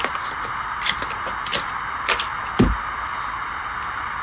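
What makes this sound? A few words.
paper handling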